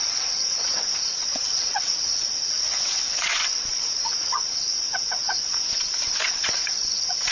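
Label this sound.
chicken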